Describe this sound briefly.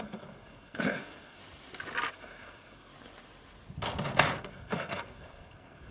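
Moulded plastic beehive parts of an Apimaye Thermo Hive knocking and scraping as a queen excluder and a hive box are set down onto the stacked boxes. The knocks are short and scattered.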